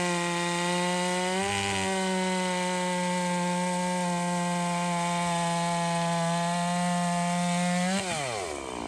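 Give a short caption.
Rebuilt, lightly ported Stihl 066 two-stroke chainsaw cutting through a thick log at a steady high pitch.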